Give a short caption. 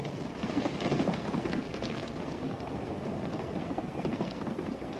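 A herd of horses galloping.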